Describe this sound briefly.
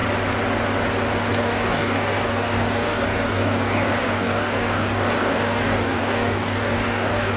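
Steady low hum and even hiss of a ventilation system, unchanging throughout.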